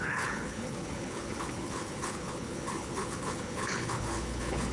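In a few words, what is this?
hum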